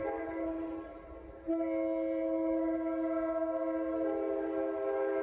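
Multi-chime locomotive air horn sounding a chord: a shorter blast, then a long one from about one and a half seconds in that holds until near the end.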